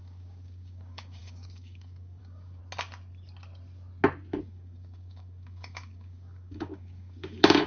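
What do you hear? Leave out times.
Handling noise from camera batteries being packed into a fabric battery pouch: scattered clicks, knocks and rustles.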